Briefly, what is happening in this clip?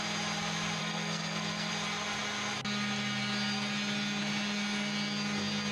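Craftsman 113 table saw motor running at a steady speed, a high whine over a steady hum.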